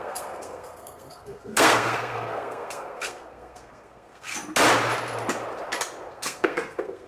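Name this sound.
pistol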